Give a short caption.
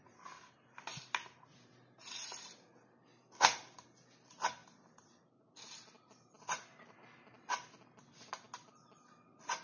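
Serrated knife chopping watermelon rind into small cubes on a cutting board.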